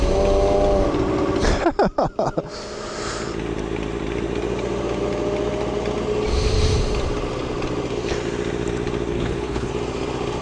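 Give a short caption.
Suzuki GSX-R600 inline-four motorcycle engine ticking over at a standstill.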